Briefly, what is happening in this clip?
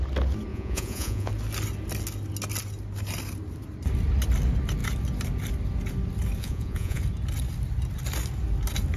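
Hands digging in dry soil and pulling at sweet-potato vines and dry leaves: many short scrapes, crackles and rustles, over a steady low rumble.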